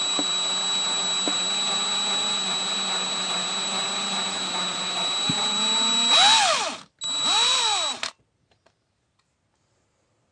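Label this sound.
electric drill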